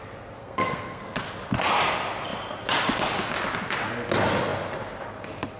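Badminton rally: racket strings striking a shuttlecock about six times, roughly once a second, each hit echoing in a large sports hall.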